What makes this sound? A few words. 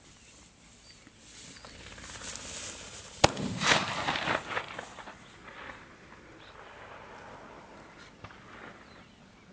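shotgun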